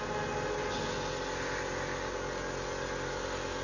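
Airbrush spraying a fine mist of thinned acrylic paint: a steady hiss of air and paint, with the steady hum of the airbrush compressor underneath.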